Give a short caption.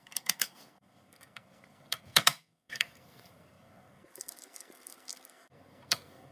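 Plastic vegetable chopper with a hinged lid and grid blade.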